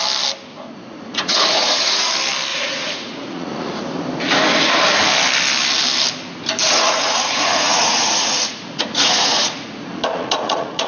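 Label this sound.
power ratchet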